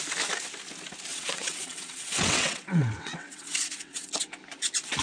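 Plastic bag rustling and crinkling as bait worms are dug out of it, with a sharp thump about two seconds in and scattered light clicks of handling near the end.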